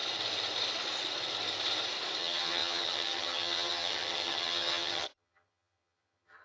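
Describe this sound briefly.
Homemade metal lathe running and turning a metal pulley.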